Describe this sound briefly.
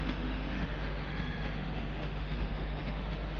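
OO gauge model train running on the track: a steady low hum from the locomotive's motor, with irregular light clicks as the wheels of the locomotive and its goods wagons roll over the rail joints.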